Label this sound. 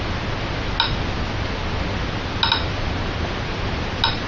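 Geiger counter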